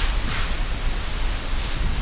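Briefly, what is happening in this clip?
Steady loud hiss of a digital recorder's night recording turned up high.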